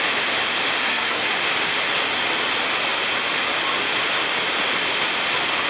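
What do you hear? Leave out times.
Waterfall pouring down the rock into a pool, a steady, even rush of falling water.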